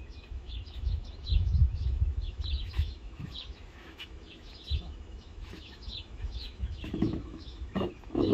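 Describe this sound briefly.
Small birds chirping repeatedly and steadily, with a low rumble coming and going.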